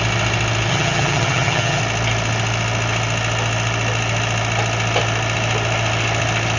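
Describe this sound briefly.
Diesel engines running with a steady low drone: a small Komatsu D20P crawler bulldozer close by and a dump truck raising its tipper bed to dump a load of soil.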